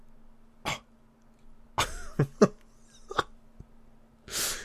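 A man's throat clearing and short coughs, several separate bursts a second or so apart, the loudest and breathiest near the end.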